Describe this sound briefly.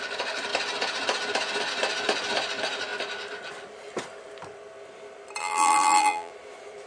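A carbide-tipped hole saw, about 3/4 inch, cutting through 7075 aluminium sheet under a milling machine spindle: a steady grinding cut with the spindle's hum underneath.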